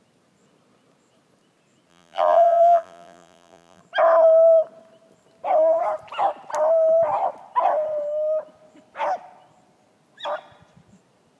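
Rabbit-hunting hound baying: about eight drawn-out, howling bawls in quick succession, starting about two and a half seconds in, the voice of a hound running a rabbit's trail.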